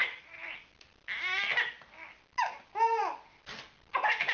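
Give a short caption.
A baby laughing hard in repeated peals, each falling in pitch, between rips of a sheet of paper being torn into strips.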